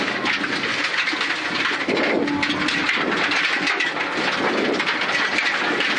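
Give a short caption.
Suzuki Ignis Sport rally car at speed on a gravel road, heard from inside the cabin: its 1.5-litre four-cylinder engine running hard, revs rising and falling several times, over steady tyre and gravel noise with many small clicks and rattles.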